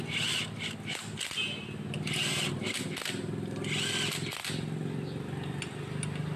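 Hand-held electric power driver running on the screws of a Suzuki GD110 motorcycle crankcase, a steady motor hum with a few sharp clicks as the bit works the screws.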